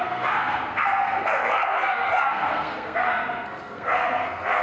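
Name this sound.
dog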